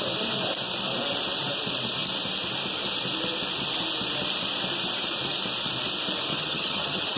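Pakoda batter deep-frying in hot coconut oil in an aluminium kadai: a steady sizzle with a few sharp clicks.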